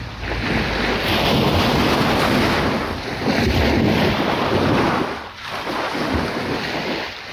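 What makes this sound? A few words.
waves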